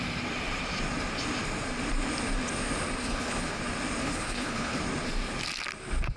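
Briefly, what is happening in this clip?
Jet ski engine running under way: a steady drone with a high whine, broken several times by sharp bursts of splashing water.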